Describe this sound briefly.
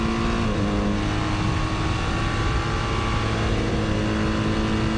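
Sport motorcycle engine heard from on the bike at track speed, its pitch rising and falling with the throttle, with a few sudden steps in pitch as gears change. A steady rush of wind noise runs under it.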